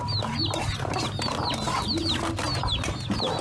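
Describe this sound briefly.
Chickens calling: many short, high, falling peeps repeating rapidly, with lower clucks in between.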